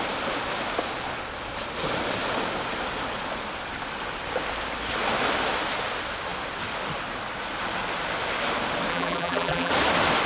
淡水海關碼頭, Tamsui Dist., New Taipei City - At the quayside
At the quayside, Tide
Binaural recordings
Sony PCM D50 + Soundman OKM II